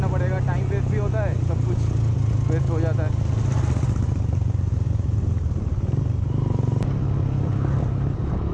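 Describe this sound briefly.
Motorcycle engine running steadily at cruising speed.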